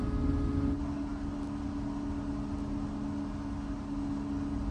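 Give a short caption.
Steady low drone of a large car ferry's engines and machinery with a constant hum, heard while the ship comes alongside the quay.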